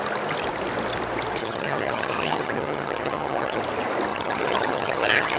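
Shallow stream water running and trickling over rocks, with light splashing as a trout is released by hand into the current.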